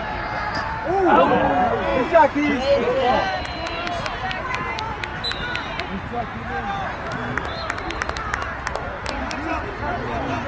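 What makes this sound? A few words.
crowd voices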